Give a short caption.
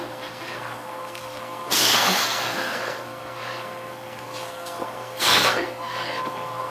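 A person's forceful breaths during a set of dumbbell shoulder presses.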